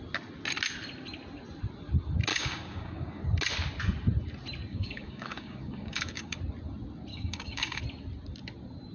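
Gas airsoft pistol giving a series of sharp, irregularly spaced cracks and clicks while its hop-up is being adjusted, the loudest about two and three and a half seconds in.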